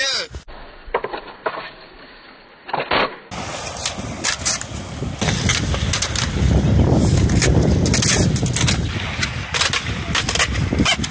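Skateboard wheels rolling on concrete: a low rumble that builds and is loudest in the second half, with sharp clacks and knocks of the board scattered through it.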